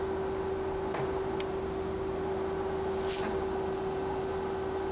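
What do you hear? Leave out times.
Mazak Quick Turn Nexus 300-II CNC lathe standing under power with a steady hum, its spindle not turning.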